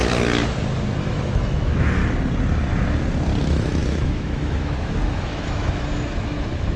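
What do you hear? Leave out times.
Wind and road rumble on a moving bicycle's action-camera microphone amid street traffic.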